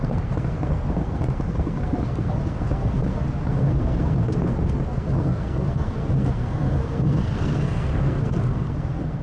Kaohsiung Station, Kaohsiung City - Hand luggage
Hand luggage in the old Railway Station Square, Sony PCM D50
苓雅區 (Lingya), 高雄市 (Kaohsiung City), 中華民國, 5 April 2012